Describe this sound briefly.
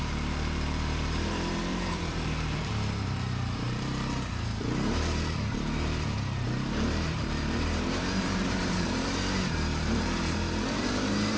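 CFMoto CForce 450L ATV engine running under way, its revs rising and falling again and again as it is throttled.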